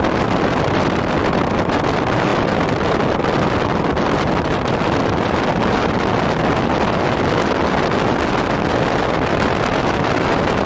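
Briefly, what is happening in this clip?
Strong thunderstorm outflow wind rushing over the microphone: a loud, steady noise with small gusty swells, mixed with the running noise of the chase vehicle.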